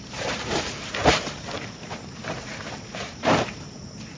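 Scattered scrapes and knocks of handwork, with a sharp knock about a second in and another near the end, over a steady high-pitched insect drone.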